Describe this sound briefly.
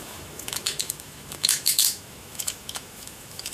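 Small Beyblade parts being handled.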